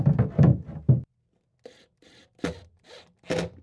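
An access panel being pushed and fitted into its opening in boat cabinetry: a quick run of rubbing and knocks, then, after a short gap, a few separate knocks.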